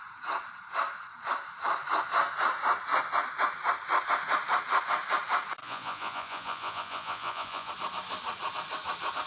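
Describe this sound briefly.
Model steam locomotive chuffing as it gathers speed.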